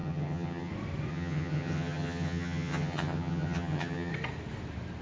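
Street traffic: a motor vehicle engine running close by. It swells and rises slowly in pitch around the middle, with a few sharp clicks midway.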